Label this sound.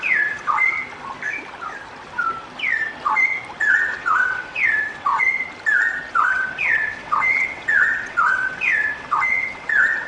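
straw-headed bulbul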